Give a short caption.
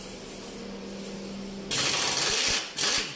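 Air impact wrench loosening the stabilizer bushing bracket bolts, 12 mm, in bursts of hammering.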